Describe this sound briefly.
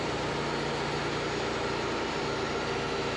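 Wood-Mizer LT40 Hydraulic bandsaw mill running steadily under load, its 26 hp engine driving the band blade through a log as it saws off a 2-inch-thick live-edge slab.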